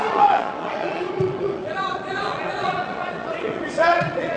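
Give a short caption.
Footballers shouting and calling to one another on the pitch, echoing around a near-empty stadium, with the sharp thud of the ball being kicked a few times.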